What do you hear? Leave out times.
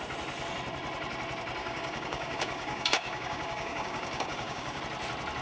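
Motorcycle engine running steadily.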